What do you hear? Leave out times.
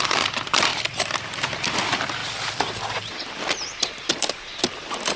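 Irregular sharp knocks and cracks of wood being worked by hand, as in cutting and fitting sticks for a trellis.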